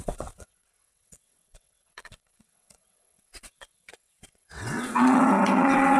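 Cattle mooing: one long moo starting about four and a half seconds in, rising at the onset and then held steady for about two seconds.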